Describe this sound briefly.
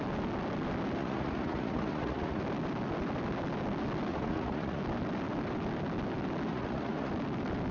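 Steady wind rush over the microphone mixed with the steady drone of a Honda ST1300 Pan European motorcycle's V4 engine cruising at an even speed.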